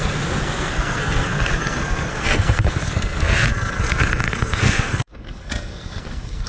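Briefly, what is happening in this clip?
Small Johnson outboard motor running as an inflatable boat moves off, with wind buffeting the microphone.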